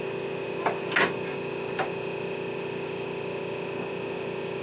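Inside a JR Kyushu BEC819 series battery-electric train car: a steady electrical hum from onboard equipment with no motor whine rising or falling. A sharp click comes just after a second in, with fainter clicks either side of it.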